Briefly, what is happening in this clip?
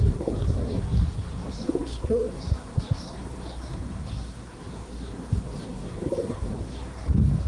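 Domestic pigeons cooing on and off, with small birds chirping in short, high, quick notes throughout.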